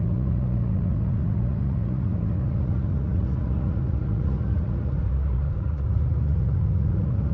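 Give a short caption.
A vehicle's engine running as it drives, heard from inside the cab with road noise.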